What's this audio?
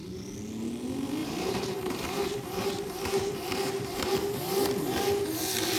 Soundscapes > Other
Wildcards Drag Race 2025
Wildcards Drag Race, which took place on August 17, 2025, in Estonia, on the grounds of the former military airfield in Klitsi. I carried out several tests with different microphones and various setups. This particular clip was made using one specific configuration.
2025, Drag, Race